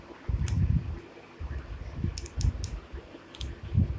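Handling noise from a handheld camera being moved: low rumbling thumps with several sharp clicks, three of them close together about halfway through.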